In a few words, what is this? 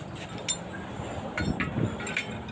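wind noise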